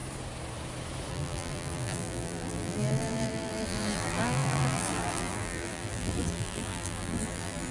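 Street traffic: a nearby vehicle engine hums steadily and grows louder towards the middle, over general roadway noise.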